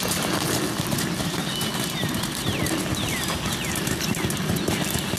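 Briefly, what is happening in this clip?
Hoofbeats of a barefoot Tennessee Walking Horse on sand footing, a steady, even run of soft thuds as it moves at a walking gait.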